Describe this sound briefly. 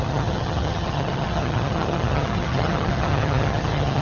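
Lime rock crushing and screening plant running: a McCloskey R155 screener, a Lippmann 4800R impact crusher and ST80TLA radial stacking conveyors. A steady low engine drone sits under the noise of conveyors carrying and dropping crushed rock.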